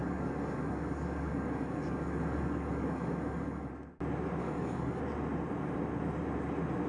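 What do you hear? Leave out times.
Steady cabin drone inside an Airbus A320-232 in flight, from airflow and engine noise, with a low hum underneath.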